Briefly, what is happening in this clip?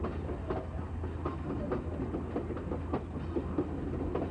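Passenger car of a steam-hauled train rolling over jointed track: a steady rumble with a rapid, continuous clickety-clack of the wheels over the rail joints.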